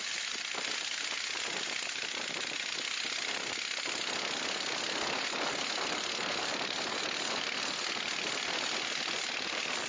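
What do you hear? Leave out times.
Veteran motorcycle engines running with a fast, rattling beat as old bikes ride past.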